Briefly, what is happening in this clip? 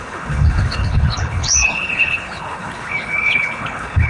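Birds calling from the surroundings.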